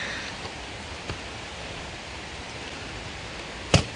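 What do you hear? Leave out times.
A hiker scuffing and rustling on a steep dirt trail while handling a phone, over a steady hiss.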